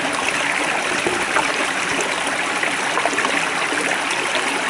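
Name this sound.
river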